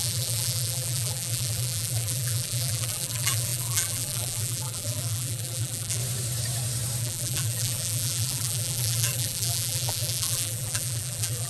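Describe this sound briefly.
Food sizzling and frying on a steel teppanyaki griddle, with scattered sharp clicks and scrapes of a metal spatula on the plate. A steady low hum sits underneath.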